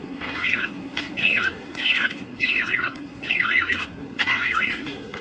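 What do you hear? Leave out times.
Budgerigar chattering: a continuous run of short chirps and warbles, over a steady low hum.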